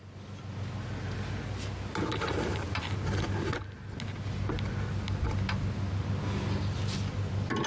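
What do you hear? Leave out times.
Three bursts of metallic clinking and scraping as tools are worked against the front suspension.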